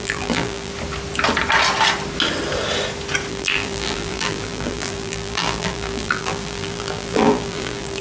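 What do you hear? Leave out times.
Close-miked chewing of crunchy gingerbread with icing: irregular crisp crunches and small mouth clicks, uneven in loudness.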